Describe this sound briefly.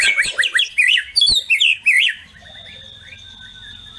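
White-rumped shama singing loudly in rapid bouts of sweeping whistles and chattering notes, with short pauses between the bouts.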